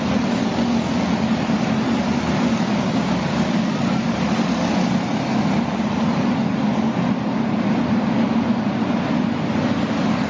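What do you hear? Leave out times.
Outlaw dirt karts racing around an indoor dirt track, their small engines blending into a steady din.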